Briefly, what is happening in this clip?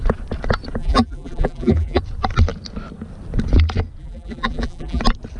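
Camera strapped to a running Border Collie: irregular knocks, thumps and rustles as the harness mount jolts and the paws strike the forest floor.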